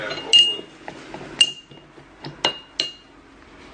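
Sharp glass clinks, about five in all, each with a brief ring, as lemon wedges are dropped into a drinking glass and knock against it and the metal straw standing in it.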